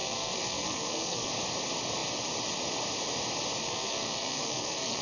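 Waterfall on the slopes of Gunung Putri Tidur, Coban Watu Dasar, its water falling down a rock face and splashing onto the rocks below. A steady rushing noise.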